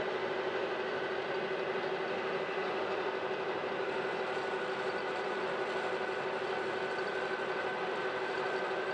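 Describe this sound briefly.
Metal lathe running while a turning tool takes a pass along brass stock held in a collet chuck, turning it down in diameter. A steady hum with a higher whine over it and a hiss of noise.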